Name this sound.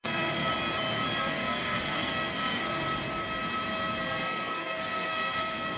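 jet aircraft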